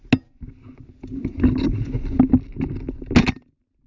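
Rumbling, scraping handling noise with a few sharp knocks, the loudest near the start and about three seconds in.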